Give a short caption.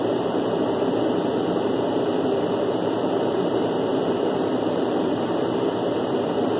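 An air conditioner running: a steady rush of air with a low hum, unchanging in level.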